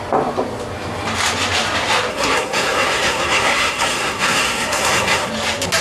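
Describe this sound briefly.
Silicone pastry brush rubbing oil around the inside of a metal cake tin, a dense scratchy scraping with light clinks against the metal.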